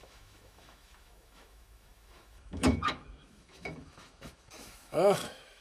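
A wooden front door being unlocked and pulled open: a loud clunk of the latch and door about three seconds in, followed by a few lighter clicks.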